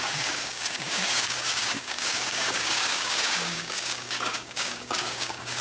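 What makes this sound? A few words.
leaves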